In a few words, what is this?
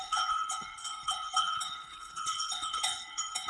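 cowbell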